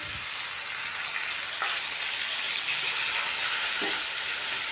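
Ground onion, garlic and ginger paste sizzling steadily in hot mustard oil in a non-stick kadai as it is stirred, with a couple of light knocks against the pan.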